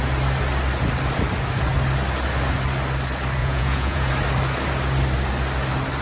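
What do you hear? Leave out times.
Wind buffeting the microphone over the rushing, churning wake of a 42-foot catamaran under way in a rough, building sea, with a steady low rumble underneath.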